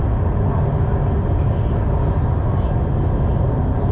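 Orange Line driverless metro train running, a steady low rumble heard from inside the carriage.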